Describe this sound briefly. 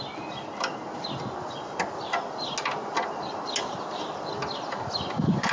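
Ratchet wrench with a 13 mm socket clicking in short runs, with clinks of metal on metal, as a rusty radiator retaining bolt is worked loose.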